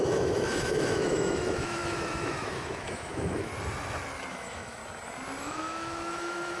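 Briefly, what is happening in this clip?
Jet engines of a radio-controlled Boeing 737 model running as it taxis, a steady whine.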